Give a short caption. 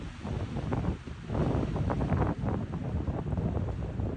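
Heavy storm surf crashing and washing over a seafront embankment, with strong wind buffeting the phone's microphone.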